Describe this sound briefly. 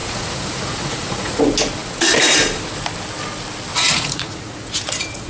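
A wok of mantis shrimp and vegetables simmering with a steady hiss.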